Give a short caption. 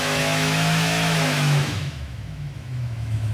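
Naturally aspirated V8 running on an engine dyno, pulled hard at high revs with its pitch climbing.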